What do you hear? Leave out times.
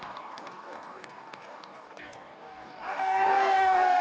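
A group of players and fans cheering and shouting together in celebration, many voices overlapping.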